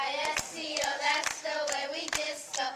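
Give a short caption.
A group of young girls singing together.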